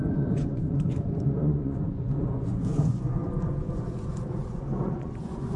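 Dry grass and brush rustling and crackling with scattered sharp snaps as someone pushes through it on foot, over a steady low rumble.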